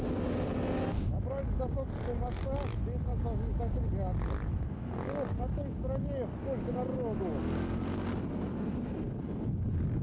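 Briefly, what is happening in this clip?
ATV engine running under way, its pitch rising and falling repeatedly as the throttle is opened and eased.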